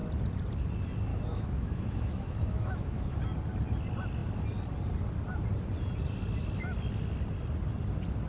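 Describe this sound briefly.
Birds calling over a steady low rumble of wind and water.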